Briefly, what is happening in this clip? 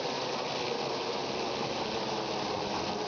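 Helicopter's engine and rotor running steadily, a loud, even drone and rush.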